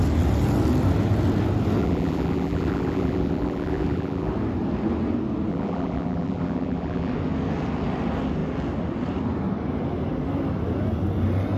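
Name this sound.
stock car engines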